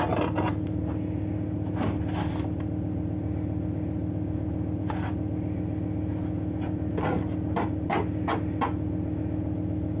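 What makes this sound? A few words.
baking tins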